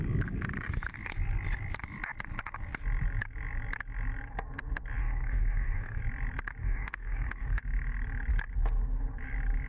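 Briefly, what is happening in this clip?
Bicycle riding noise picked up by a bike-mounted camera: a steady rumble of tyres rolling on a dirt road with the bike rattling.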